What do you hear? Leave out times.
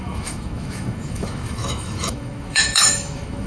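A ceramic mixing bowl and utensil clinking and knocking while raw chicken is tossed in flour.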